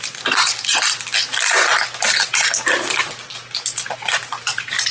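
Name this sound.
card pack wrapper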